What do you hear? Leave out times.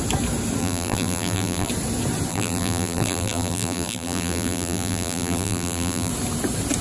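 A hand-held can opener working around the lid of a tin can of pork and beans, with scattered metal clicks and knocks.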